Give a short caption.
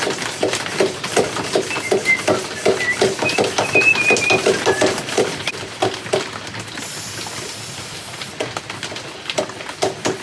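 Rapid clicking and tapping of hand tools working on a Porsche 968 window regulator and gearbox clamped in a bench vise.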